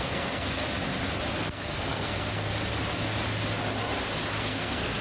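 Steady rushing hiss of wind in a pipe organ chamber. There is a brief dip at about one and a half seconds in, then a low steady hum that carries on to the end.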